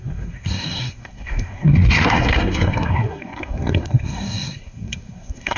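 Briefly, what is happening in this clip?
Scuba diver breathing through a regulator underwater.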